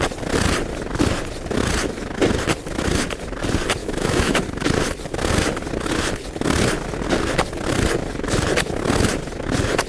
Green Ln, Malton, UK - walking on frozen snow and ice ...
walking on frozen snow and ice ... parabolic ...